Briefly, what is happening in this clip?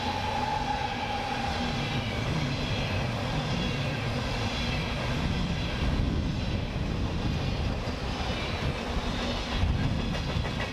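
A BNSF train's cars rolling past, with a steady rumble and a rhythmic clickety-clack of wheels over the rail joints.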